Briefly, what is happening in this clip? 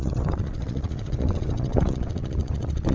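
ATV engine running under load while riding through snow, with wind buffeting the microphone.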